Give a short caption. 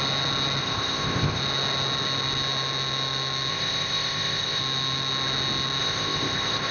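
Electric motor and propeller of a Bixler 3 RC plane running steadily in flight: a constant high whine over rushing air, heard from a camera mounted on the plane.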